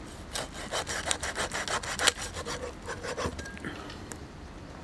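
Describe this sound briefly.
A large knife sawing through a whole tuna to cut it into steaks, the blade rasping through the fish and scraping on the chopping block.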